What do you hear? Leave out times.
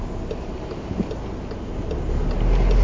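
Car driving on a wet road, heard from inside the cabin: steady tyre and road noise.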